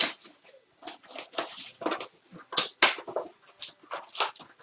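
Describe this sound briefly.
Plastic or foil trading-card packaging being torn open and crinkled, with cards handled, in a quick irregular run of crackles and rustles.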